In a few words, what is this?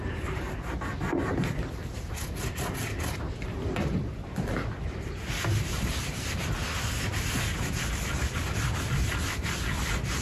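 cloth rubbing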